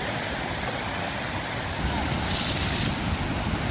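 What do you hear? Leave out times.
Surf breaking steadily on the shore.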